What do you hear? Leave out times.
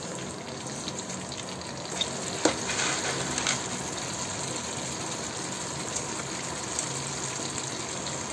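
Thick korma gravy simmering in a wok: a faint, steady sizzle and bubbling.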